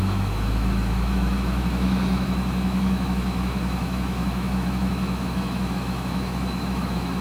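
Small tractor with a snowblower running steadily while blowing snow: a low, even engine hum.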